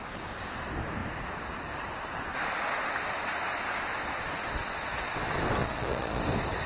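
Wind buffeting the microphone over choppy river water, a steady noisy rush with no engine or voice. About two seconds in it jumps abruptly to a louder, brighter rush.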